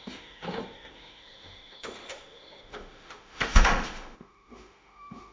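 A wooden front door slammed shut: one heavy thud about three and a half seconds in, after a few lighter knocks.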